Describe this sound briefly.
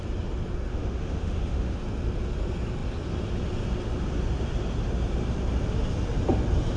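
A JR Freight EH200 twin-unit electric locomotive running light with no train behind it, approaching and growing steadily louder.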